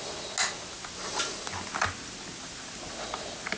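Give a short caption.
Irregular light clicks and taps of small plastic and metal parts being handled and fitted into the nose and contact-tip assembly of a Ryobi P320 18-gauge brad nailer, with a few sharper, louder clicks among them.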